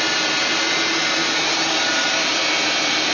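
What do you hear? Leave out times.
Loud, steady running noise of the electric motor-driven pumps of a QME Quadraplex booster pump station: a constant hum over a broad hiss.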